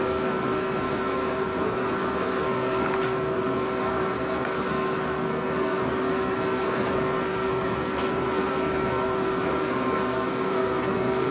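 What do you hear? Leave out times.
A boat's engine running steadily with a constant multi-tone drone, heard on board.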